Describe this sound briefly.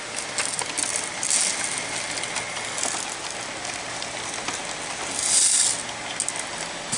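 Samsung CLP-325W colour laser printer running a print job: a steady mechanical whir with rattling and ticking.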